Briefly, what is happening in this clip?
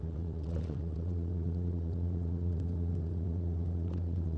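Interior sound of a single-deck bus on the move.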